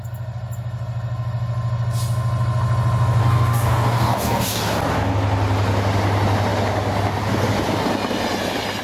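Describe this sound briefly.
Class 67 diesel locomotive with its EMD two-stroke V12 engine running with a steady low hum, hauling a passenger train that approaches, grows louder and passes close at speed with a rush of wheel and rail noise.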